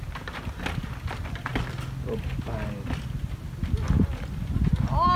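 Mountain bike hopping up concrete steps: a run of irregular knocks as the tyres land on step after step, over a low steady rumble. Voices are faint in the background, and a person's call rises and falls near the end.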